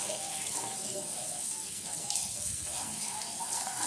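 Heavy rain pouring down steadily, an even hiss of downpour.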